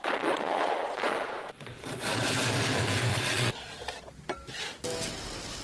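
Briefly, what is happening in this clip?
Hand tools scraping and rubbing on a surfboard.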